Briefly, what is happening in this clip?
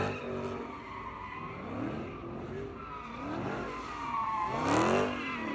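A car sliding in circles on asphalt: tyres squealing in a wavering howl while the engine revs up and down.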